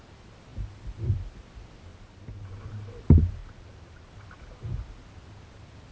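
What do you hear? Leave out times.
Dull low thuds of knocks against a plastic kayak's hull as the angler shifts and handles gear, four in all.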